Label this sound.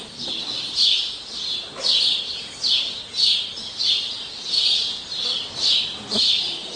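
bird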